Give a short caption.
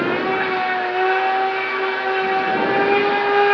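Radio-controlled model airboat's propeller motor running, a steady whirring tone.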